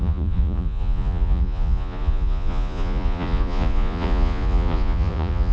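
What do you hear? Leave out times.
Vintage goods wagons and a Southern Railway brake van rolling past, their wheels clicking irregularly over the rail joints over a steady low rumble.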